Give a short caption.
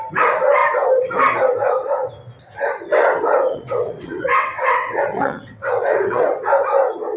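Several shelter dogs in kennels barking continuously, their barks overlapping with hardly a break.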